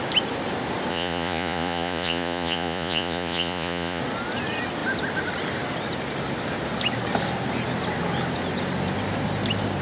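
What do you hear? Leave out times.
Wild birds calling over steady outdoor background noise.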